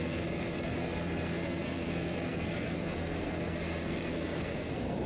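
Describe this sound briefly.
Kawasaki H2 SX's supercharged engine running at a steady road speed, mixed with wind rush.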